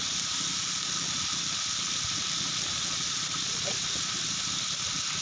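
Chopped octopus and shellfish sizzling in an aluminium wok: a steady frying hiss. Near the end, liquid is poured into the pan.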